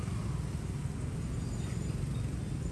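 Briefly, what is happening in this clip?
Busy street traffic: a steady low rumble of passing vehicles.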